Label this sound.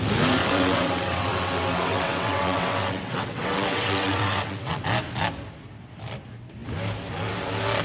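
monster truck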